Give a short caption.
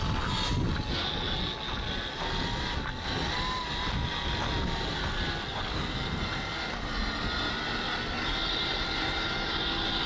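Electric motor and gearbox of a 1/7 scale RC rock crawler whining as it drives.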